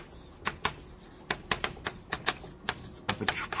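Chalk writing on a blackboard: an irregular run of sharp taps as the strokes are made. A man's voice starts a word near the end.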